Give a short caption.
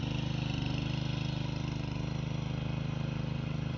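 Power weeder's small engine running steadily under load as it drags a ridger through the soil, cutting a furrow.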